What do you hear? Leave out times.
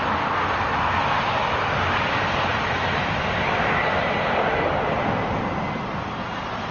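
Luxair De Havilland Dash 8-400 turboprop taxiing past.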